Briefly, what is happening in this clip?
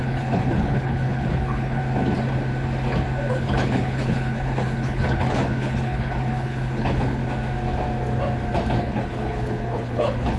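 JR West 105 series electric train running, heard from inside the motor car KuMoHa 105-10: a steady hum and whine from the traction motors and gears, with the wheels clicking over rail joints.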